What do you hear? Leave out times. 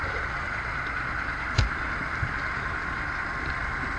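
Model train running steadily along the layout, heard close up from a camera riding on it: a constant whirring hiss from the motor, gears and wheels, with a few sharp clicks.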